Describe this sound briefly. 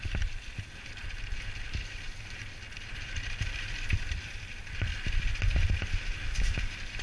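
Specialized Stumpjumper mountain bike descending a dirt forest trail, heard from a helmet-mounted camera: a constant low rumble of the tyres over the bumpy ground, with frequent knocks and rattles from the bike.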